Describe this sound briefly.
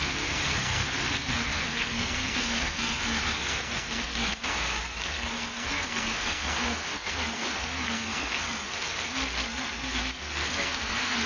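Heavy rain pouring steadily onto a wet street, a dense hiss with fine pattering.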